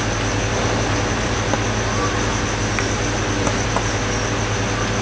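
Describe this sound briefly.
Steady low electrical hum and hiss with a thin, constant high-pitched whine, broken by a few faint short ticks.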